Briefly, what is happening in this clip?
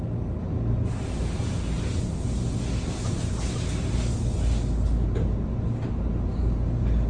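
Steady low hum of background noise.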